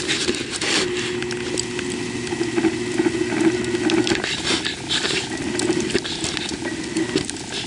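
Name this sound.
camera handling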